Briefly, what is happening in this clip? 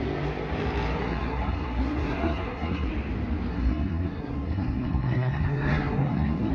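A SMART modified race car running qualifying laps alone on a short oval.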